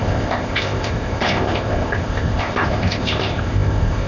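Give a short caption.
A cat working dry kibble out of a plastic treat-dispenser feeder: scattered light clicks and rattles of crunchies against hard plastic as it paws at the spouts and picks up the pieces.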